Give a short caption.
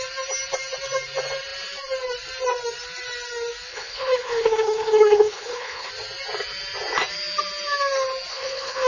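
Handheld rotary tool spinning a small round bit against a copper bowl to clean off dark oxide.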